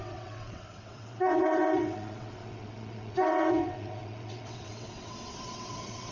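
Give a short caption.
SEPTA Regional Rail train horns sounding a string of blasts, a horn show.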